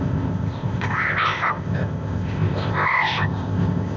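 Two short, high animal calls about two seconds apart, the first a little longer and louder, over a steady low background rumble.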